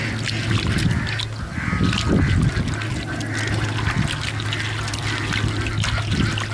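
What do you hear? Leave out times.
Ducks quacking now and then over the wet squelches and splashes of hands digging into pond mud, with a steady low hum underneath.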